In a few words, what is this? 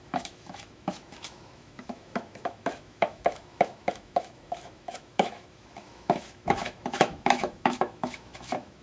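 utensil scraping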